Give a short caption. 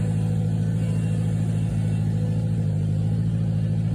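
International 544 tractor's engine running steadily close by.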